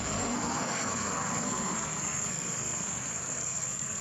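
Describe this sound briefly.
Steady high-pitched drone of insects.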